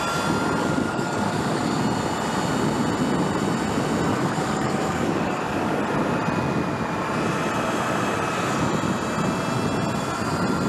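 Sur Ron electric dirt bike's motor whining at riding speed: several high steady tones that drift slightly in pitch, over a steady rush of wind and tyre noise.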